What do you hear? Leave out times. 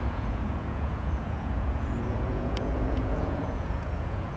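Steady, distant rumble of the Embraer ERJ-195's twin turbofans running at taxi idle.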